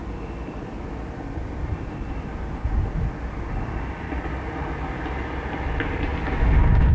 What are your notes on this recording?
The recording was done on the top of a unfinished bridge at the end of the city Chisinau. On that bridge often young folks come and hung around. In the recording are sounds of all sorts of cars, people talking here and there and some crickets a little later on. The recording was done with Zoom H6 (SSH-6).